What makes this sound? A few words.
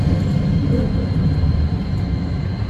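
tram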